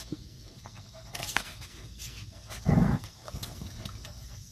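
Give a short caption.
Two Newfoundland dogs, an adult and a puppy, play-fighting.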